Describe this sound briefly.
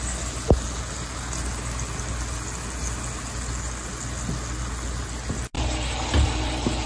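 Lamb chops and vegetables sizzling in a frying pan.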